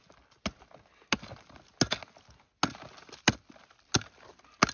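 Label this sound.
pickaxe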